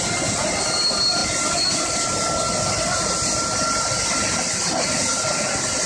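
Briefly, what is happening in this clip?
Vimpo VCS 5400 chip spreader working at close range.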